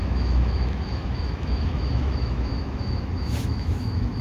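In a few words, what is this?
cricket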